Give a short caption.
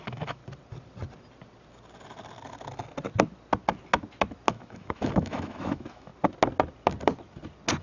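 Funko Pop cardboard box with a clear plastic window being pulled apart by hand at its glued seams.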